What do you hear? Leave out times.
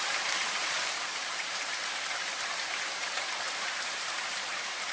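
Heavy rain falling steadily, an even hiss of many drops.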